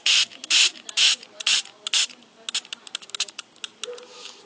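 Small plastic spray bottle misting water onto Beados beads to fuse them: five short spritzes, about two a second, then a run of fainter clicks and lighter spritzes.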